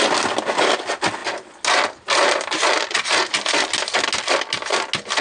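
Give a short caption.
A cat digging in a plastic litter box of white pellet litter to cover its poop.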